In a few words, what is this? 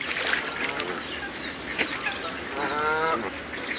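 waterfowl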